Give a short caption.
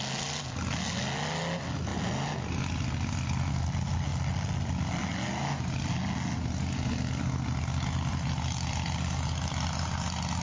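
Lifted mud truck's engine running loud as it drives through the mud pit.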